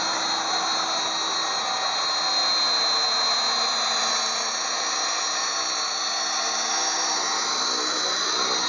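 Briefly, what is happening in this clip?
Electric motor and rotor of a Spark 435M micro radio-controlled helicopter in flight: a steady high-pitched whine over the whir of the blades, its pitch gliding up and down as the helicopter moves about.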